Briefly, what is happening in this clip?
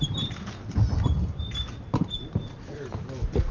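Office swivel chairs squeaking in short high chirps, with scattered knocks and clicks, as a group sits down at a conference table and shifts chairs into place.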